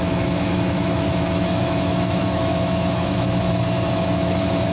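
Steady machine hum with a few constant held tones, in the manner of a fan or air-conditioning unit running.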